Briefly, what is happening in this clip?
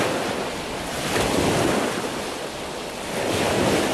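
Sea waves washing in and breaking.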